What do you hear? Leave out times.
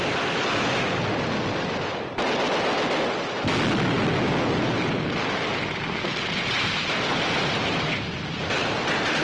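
Film battle sound of dynamite explosions and gunfire: a continuous heavy roar of blasts with rattling shots. The din changes abruptly several times.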